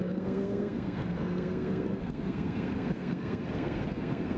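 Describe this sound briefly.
Triumph Street Triple 675R's three-cylinder engine, on its stock exhaust, accelerating hard up to highway speed.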